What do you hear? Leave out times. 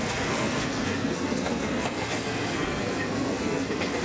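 Freight train cars rolling past, a steady rumble with the wheels clacking over rail joints.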